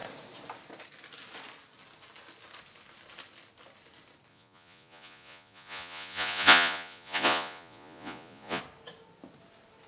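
Clothes being handled: soft rustling and crumpling of fabric, with a few louder swishes a little past the middle.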